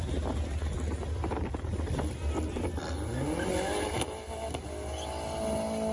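Volkswagen 1.8-litre turbocharged four-cylinder engines at a drag-strip start line over a steady deep rumble. The revs climb about halfway through, then hold at a steady note near the end, with a sharp click just before the end.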